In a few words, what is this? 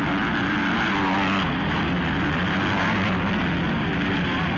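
motocross bike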